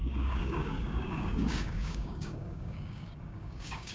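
Lift car travelling: a steady low hum and rumble, with a few short clicks.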